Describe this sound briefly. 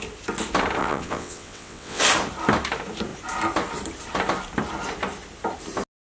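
Hand die in a die stock cutting an M8 thread onto a mild steel rod: irregular scraping and creaking clicks as the die is turned.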